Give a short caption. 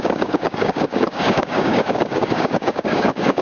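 Loud, gusty wind noise buffeting the microphone, over the running noise of a vehicle, with many brief sharp drops in level as the gusts hit.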